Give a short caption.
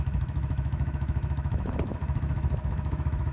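Royal Enfield Bullet Standard 350's single-cylinder engine running steadily under way, its low exhaust note the loudest thing throughout.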